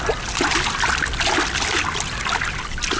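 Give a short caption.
Red deer wading and running through shallow water, their legs making irregular splashes and sloshing.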